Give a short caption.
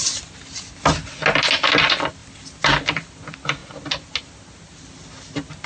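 Tarot cards being shuffled by hand.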